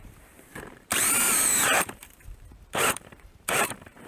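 Cordless drill spinning an ice auger into the ice, running for about a second and then cutting out, followed by two brief blips of the motor near the end. The drill keeps stopping partway through the hole, for a reason the operator can't work out.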